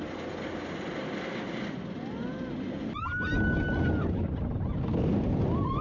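A ride on a roller coaster, heard from the train: a rumble of the cars on the track and wind buffeting the microphone, growing louder about halfway through. Over it come riders' high shrieks, one held for about a second.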